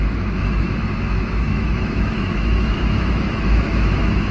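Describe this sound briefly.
Motorcycle riding at steady speed on an open road, its engine and tyre noise under heavy wind rush on the microphone.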